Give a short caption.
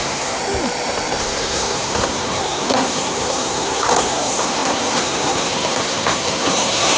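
HEPA vacuum hose hissing steadily with a faint whine while old glazing putty is scraped out of a wooden window sash.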